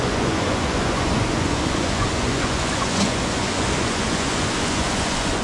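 Fast stream rushing over rocks as white water, a steady, even noise.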